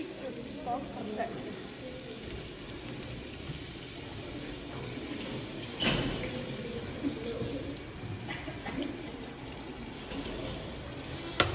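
Cooking oil poured from a bottle into a pan of sliced onions, with a spoon stirring and a sharp metal clank about halfway through, under indistinct talk.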